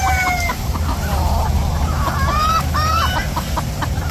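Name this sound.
rooster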